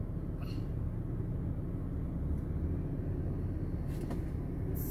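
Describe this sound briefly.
Steady low road and engine rumble heard inside a car's cabin as it drives slowly.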